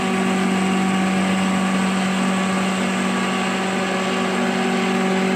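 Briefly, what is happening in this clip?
CNC milling machine's spindle running steadily at 2500 RPM while an end mill cuts a pocket in cast iron: a steady mechanical hum with several held tones over a hiss.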